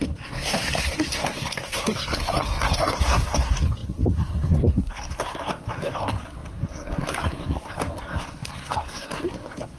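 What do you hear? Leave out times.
Shallow canal water sloshing and splashing as a person wades through it working a net, with wind gusting on the microphone.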